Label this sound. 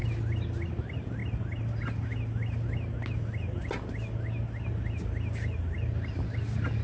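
tennis racket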